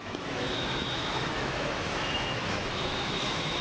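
A steady, even rushing noise with no words in it. It rises in level just after the start, then holds steady, with a faint thin whistle-like tone above it.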